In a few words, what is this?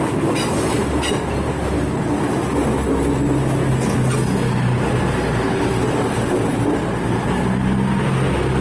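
diesel train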